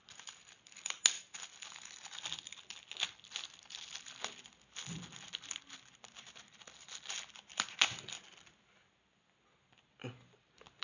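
Shiny plastic sticker sachet crinkling and crackling as it is torn and peeled open by hand, with a number of sharp crackles; the crinkling stops about eight and a half seconds in.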